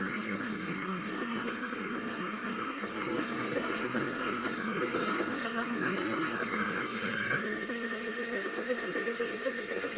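Brutal slam death metal playing, a dense wall of heavily distorted instruments, with deep guttural vocals performed over it.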